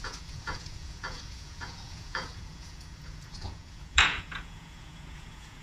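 Light taps and clicks from handling a raw fish fillet, its paper wrapping and a ceramic plate on a kitchen counter, coming about every half second. About four seconds in there is one sharper clink, the loudest sound, with a smaller one just after it.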